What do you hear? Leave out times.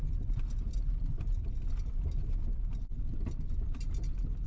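1996 Ford F-150 pickup heard from inside the cab while driving slowly over a snow-covered trail: a steady low engine and road rumble, with frequent light clicks and rattles over it.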